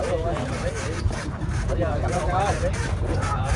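Indistinct voices of people talking at a lower level, over a steady low background rumble.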